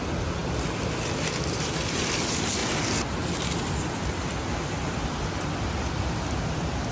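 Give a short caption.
Steady wind noise on the microphone outdoors.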